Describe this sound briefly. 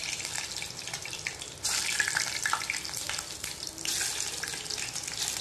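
Frozen chilli garlic potato bites sizzling in hot oil in a steel kadhai, a dense crackling hiss. It swells suddenly several times as more frozen pieces are dropped in one by one.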